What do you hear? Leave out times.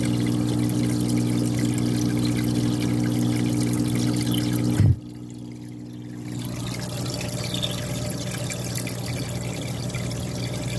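Fish-tank filter pump running: water trickles and splashes steadily into the tank over a steady low electric hum from the pump motor.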